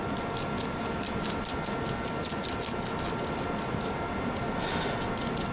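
A paintbrush working acrylic paint onto plastic: faint, quick, scratchy ticks, several a second, for about four seconds.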